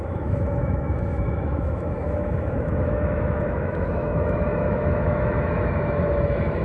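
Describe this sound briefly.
Boeing 777 jet airliner flying low on final approach with its landing gear down.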